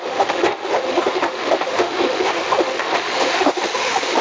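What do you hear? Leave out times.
Soft-cloth strips of an automatic tunnel car wash slapping and scrubbing over the windshield and body, heard from inside the car.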